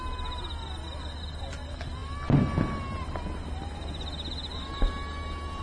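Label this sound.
fireworks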